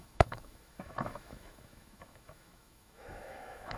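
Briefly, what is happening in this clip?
Handling noise: a few sharp clicks and light rustling.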